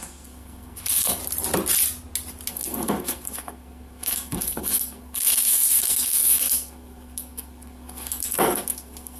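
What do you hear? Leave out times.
Large knife sawing through the baked crust of a cheese-and-potato filled flatbread resting on parchment paper, with the paper crinkling: a string of short scraping strokes separated by pauses.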